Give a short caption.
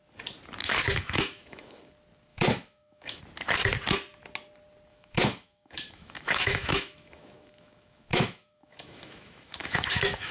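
All-metal Steambow Stinger II pistol crossbow shooting a round.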